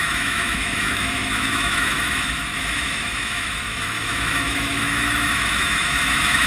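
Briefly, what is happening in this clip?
Honda CB250RS single-cylinder engine running under way, its revs rising again and again as the bike pulls through the bends, under heavy wind rushing over the microphone.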